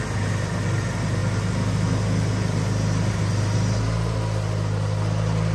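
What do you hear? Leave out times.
1992 John Deere 318 garden tractor's two-cylinder Onan engine running steadily while it drives a front snowblower through heavy wet snow.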